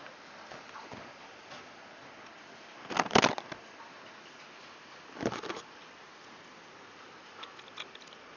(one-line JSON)
{"title": "Düstere Str., Göttingen, Germany - Sound of rain recorded from window", "date": "2020-08-28 23:22:00", "description": "Recorder: SONY IC recorder, ICD-PX333\nRecorded at the window in front of my desk. The recorder was moved among plants. It touched leaves every now and then.", "latitude": "51.53", "longitude": "9.93", "altitude": "151", "timezone": "Europe/Berlin"}